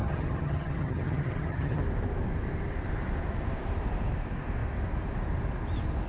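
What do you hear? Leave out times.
Steady low rumble of a car driving along a paved road, mostly road and tyre noise.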